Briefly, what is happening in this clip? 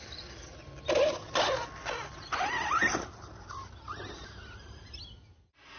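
Arrma Limitless 6S brushless electric RC car making several quick runs on gravel and grass: short bursts of motor whine that rise and fall in pitch as it accelerates and passes, with tyres scrabbling on the gravel.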